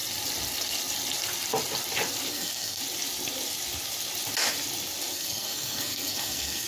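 Butter with a little oil melting in a nonstick frying pan, sizzling quietly and steadily as the first step of a béchamel. A few light clicks come through, with one sharp tick about four and a half seconds in.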